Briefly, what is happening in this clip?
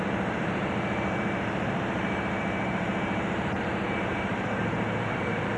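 Boeing 737-400 auxiliary power unit, the small gas turbine in the tail, running steadily on a ground test run: a constant high whine over a low, even drone.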